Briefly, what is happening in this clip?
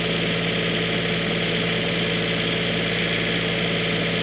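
John Deere 3032E compact tractor's three-cylinder diesel engine running steadily at an even speed.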